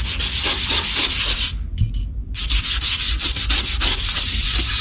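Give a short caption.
Toothbrush bristles scrubbing paint onto paper in quick back-and-forth strokes.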